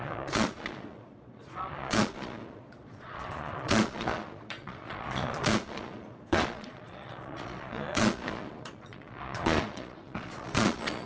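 M1 Garand rifle firing eight shots at an uneven pace, roughly one every one to two seconds. Near the end comes a ringing metallic ping, typical of the empty en bloc clip being ejected after the eighth round.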